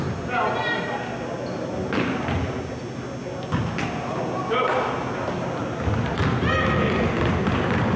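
Live youth basketball in a gym: a basketball thumping on the hardwood floor and shouts from players and spectators. The voices thicken into crowd noise over the last few seconds as a shot goes up.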